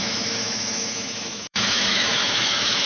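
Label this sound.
factory machinery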